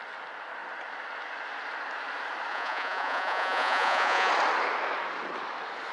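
GAZ-20 Pobeda-bodied car on Toyota Mark II running gear with a 2.5-litre Toyota engine driving past, its tyre and engine noise swelling to loudest about four seconds in, then fading away.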